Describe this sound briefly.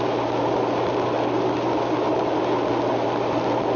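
Steady noise of a laboratory wave tank running, its wave-making machinery and moving water, with a steady low hum underneath.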